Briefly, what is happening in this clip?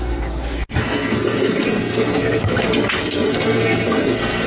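Teeth being brushed with a manual toothbrush close up.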